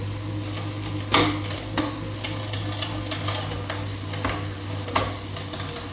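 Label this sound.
bike trainer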